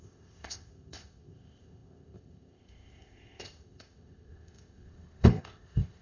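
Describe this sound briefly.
Spatulas being handled against a foil cake tray and the countertop while cream cheese icing is spread: a scattering of separate taps, clicks and clinks.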